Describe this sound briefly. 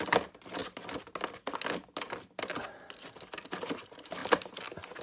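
Plastic twist dial on a Capsule Chix cardboard capsule-dispenser box being turned back and forth, giving irregular clicks and rattles with cardboard crinkling as it works a stuck capsule loose.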